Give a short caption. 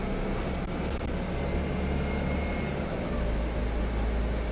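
Cabin sound of a Volvo B12BLEA city bus under way: its rear-mounted Volvo DH12E turbocharged six-cylinder diesel drives through a Voith DIWA automatic gearbox, and the low engine drone shifts in pitch several times.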